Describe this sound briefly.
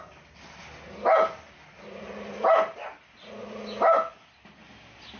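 Small dog barking.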